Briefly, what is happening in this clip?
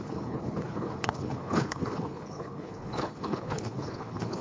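Subaru car driving over a rough dirt forest track, heard from inside the cabin: steady engine and road noise, with many sharp knocks and rattles from the bumps.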